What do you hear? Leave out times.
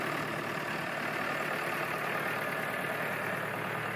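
Massey Ferguson 5440 Dyna-4 tractor's four-cylinder diesel engine idling steadily, heard from the cab.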